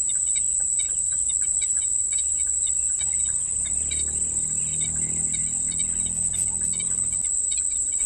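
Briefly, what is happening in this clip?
Insects trilling steadily in one continuous high-pitched tone.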